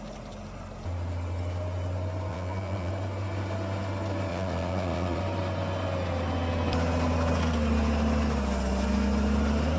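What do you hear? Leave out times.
Heavy diesel machinery working a maize silage pit: John Deere tractors unloading Kaweco forage wagons and a Case 621F wheel loader pushing chopped maize with its leveller blade. The engines run steadily.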